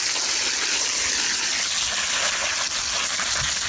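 Garden hose with a spray nozzle jetting water onto a potted peach tree's root ball, washing the packed soil and compost off the roots: a steady, unbroken rush of spraying water.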